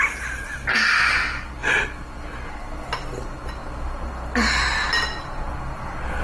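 A toddler slurping soup from a spoon: four short, hissy sips spread over several seconds.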